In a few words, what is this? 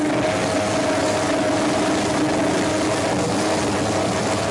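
car engine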